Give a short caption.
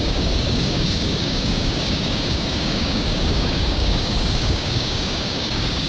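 Whitewater rapids of a fast alpine river rushing and splashing around a kayak close to the microphone, a loud, steady noise with no let-up.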